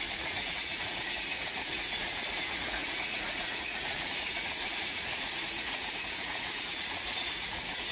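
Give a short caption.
Train wheels running on the rails at speed.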